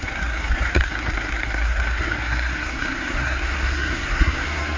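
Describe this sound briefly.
Go-kart engine running hard through a lap, heard onboard, its pitch rising and falling as the driver accelerates and lifts for the corners, over a heavy low rumble.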